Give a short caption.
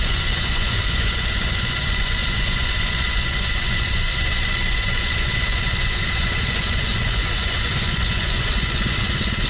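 MH-60 Jayhawk helicopter in flight, heard from inside its cabin: a loud, steady low rumble with several steady high whining tones from its twin turboshaft engines over it.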